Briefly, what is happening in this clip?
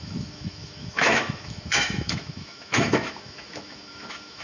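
Metal clanks and knocks from a heavy steel rear blade being fitted by hand to a compact tractor's three-point hitch.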